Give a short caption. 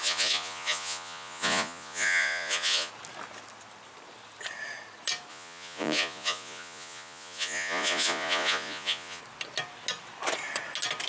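Torque wrench and socket on a car's wheel lug nuts: scattered sharp metallic clicks and clinks, some in quick little clusters and a few briefly ringing, as the nuts are tightened down to spec.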